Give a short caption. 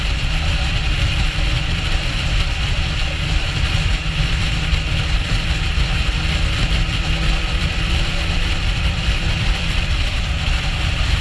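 Motorcycle engine running at a steady cruising speed, with wind rushing over the microphone.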